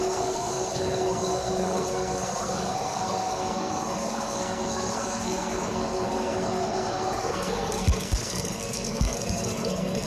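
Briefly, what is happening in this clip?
Artificial rice production line running: a steady machinery hum with several held tones.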